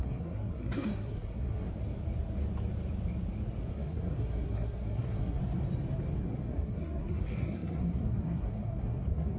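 Steady low rumble of outdoor background noise, with a short sharp crackle about half a second in.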